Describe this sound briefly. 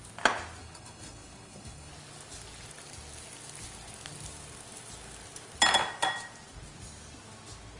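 Potato fries frying in hot oil in a pan.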